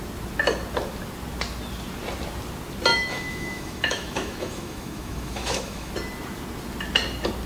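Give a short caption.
Wrench clinking against the metal hydraulic hose fittings on a skid-steer lift cylinder as they are tightened: about ten separate metallic clinks, some with a short ring.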